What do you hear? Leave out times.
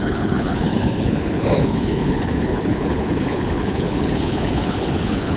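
Steady rush of water pouring from a spillway outfall pipe into a creek pool, an even roar with no breaks.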